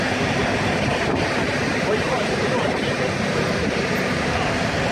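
Steady wind noise on a phone microphone over outdoor background noise, with a faint low hum and a brief knock about a second in.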